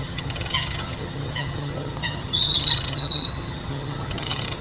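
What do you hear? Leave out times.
Small birds calling: short scattered chirps and quick trills.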